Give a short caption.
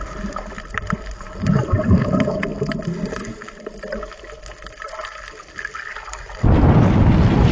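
Muffled underwater sound of a night dive: faint bubbling and scattered clicks.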